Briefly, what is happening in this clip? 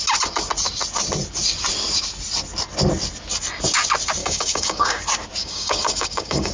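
Dog scratching and scraping at a tiled floor in quick, irregular runs of strokes.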